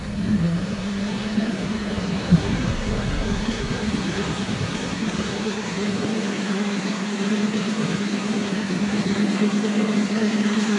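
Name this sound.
SUV engine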